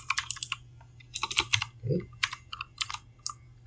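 Computer keyboard typing in three quick bursts of keystrokes with short pauses between.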